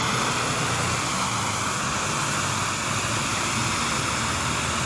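Steady rushing outdoor background noise with no distinct calls or knocks.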